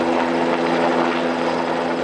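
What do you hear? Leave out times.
Helicopter passing overhead: rapid rotor-blade chop over a steady droning tone.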